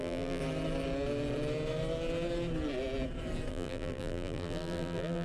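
Yamaha RX-King two-stroke single-cylinder motorcycle engine running under way, heard from the bike itself. The engine pitch eases off about halfway through and again near the end, then climbs back as the throttle opens.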